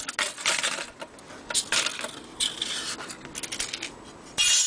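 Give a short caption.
Metal grandfather-clock parts clinking and jangling in irregular clusters as they are handled.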